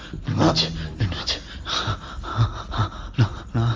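A man panting and gasping in short, irregular breaths with voiced catches, several to the second.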